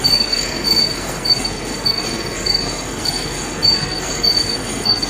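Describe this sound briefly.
Heavy-duty lathe turning a large metal workpiece under the cutting tool.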